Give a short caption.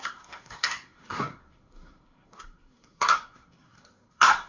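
Hard plastic card cases and a card box being handled: scattered clicks, taps and light clatters as they are set down and knock together, over a faint steady hum.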